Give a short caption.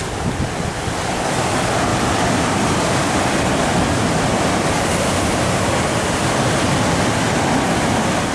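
Sea surf washing onto the shore and against the rocks, a steady rushing noise, with wind buffeting the microphone.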